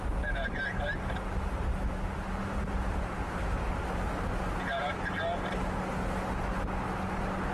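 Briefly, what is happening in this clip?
Road noise inside a moving car: steady tyre and engine noise.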